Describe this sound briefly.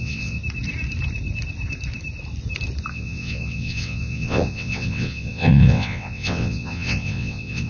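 A thin, high insect trill holds steadily, with faint clicks and rustles of hands working cooked rice on banana leaves.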